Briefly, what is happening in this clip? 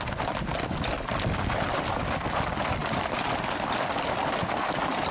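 Recorded sound of a herd of horses galloping, a dense, steady clatter of many hoofbeats.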